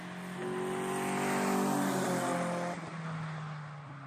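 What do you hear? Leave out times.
A car driving past on the road.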